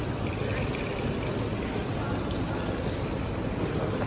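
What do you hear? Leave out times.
Railway station concourse ambience under an iron-and-glass roof: a steady wash of distant voices and hall noise.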